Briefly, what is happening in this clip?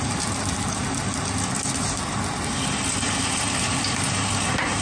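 Knife cutting peeled sweet potato on a cutting board, a run of sharp knocks.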